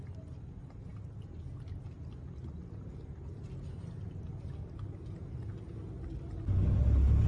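Low, steady rumble of street traffic, jumping suddenly much louder about six seconds in.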